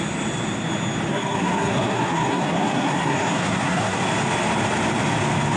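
Diesel engine of a tour coach approaching along the road, a steady drone growing slowly louder as it nears.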